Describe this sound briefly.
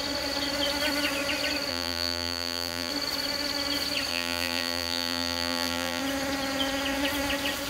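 Short bird chirps over a steady high insect whine.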